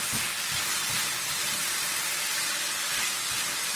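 Shredded carrots, almonds and raisins sizzling steadily in hot ghee in a frying pan, with a spatula stirring them now and then.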